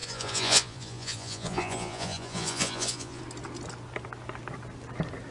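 Light clicks and clatter of hard 3D-printed plastic sample tabs being handled, densest in the first second, with scattered taps after. A faint steady low hum runs underneath.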